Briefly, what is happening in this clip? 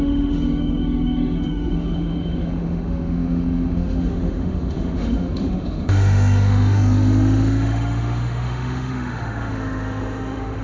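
Alexander Dennis Enviro 200 single-deck bus's diesel engine heard from inside the passenger saloon, running steadily as the bus drives.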